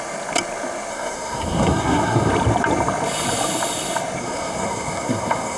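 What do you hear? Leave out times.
Scuba diver breathing through a regulator underwater.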